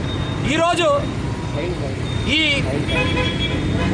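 Road traffic running steadily beside a roadside, with a vehicle horn sounding briefly about three seconds in, and short bits of a voice over it.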